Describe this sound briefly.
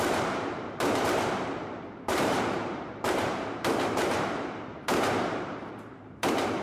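Handgun fired shot after shot in an indoor shooting range.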